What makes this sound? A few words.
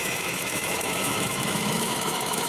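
RC truck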